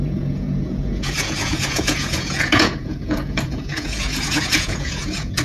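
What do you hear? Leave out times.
Kitchen utensils at work: a glass cup clinking sharply against a metal saucepan several times.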